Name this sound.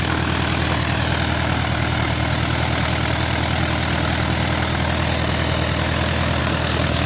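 aircraft engine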